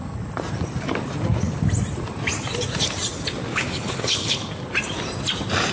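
Baby monkey squeaking: a quick run of short, high-pitched, arching squeaks from about one and a half seconds in until shortly before the end.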